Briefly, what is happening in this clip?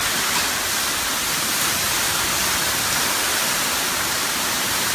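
Hurricane rain falling steadily on wet pavement, roofs and trees, with wind gusting through the trees.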